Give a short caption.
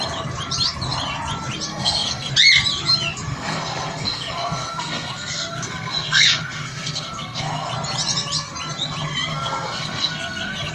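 Caged songbirds chirping and calling, with several short, sharp rising notes standing out at intervals over a steady low hum.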